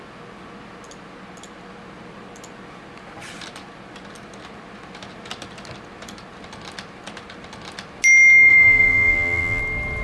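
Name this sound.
keyboard, ding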